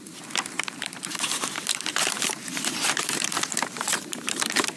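Brown paper bag of pistachios crinkling and rustling as hands reach into it and then grip and fold its top: a dense run of sharp paper crackles that starts about half a second in.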